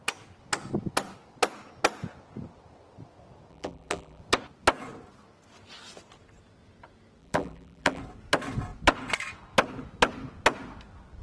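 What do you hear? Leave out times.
Hammer driving nails into wooden framing lumber.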